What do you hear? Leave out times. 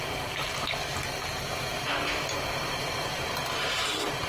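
A metal spoon stirring chicken broth in a stainless steel pot: scattered light clinks and taps with a few wet swishes.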